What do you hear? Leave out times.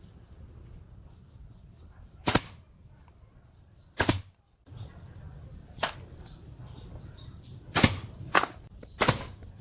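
Pneumatic brad nailer firing into pine, one sharp shot at a time at irregular intervals, some in quick pairs, about seventeen shots in all.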